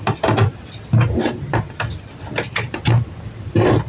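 Irregular light clicks and taps of an Arduino Uno circuit board and a plastic breadboard being handled on a tabletop, with a short scrape near the end.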